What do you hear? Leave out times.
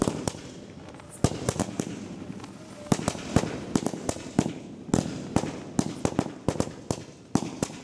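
A 'Bonzai Garden' ground fountain firework spraying sparks.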